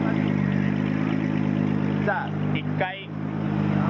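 Nissan GT-R drift car's engine idling steadily, with voices over it.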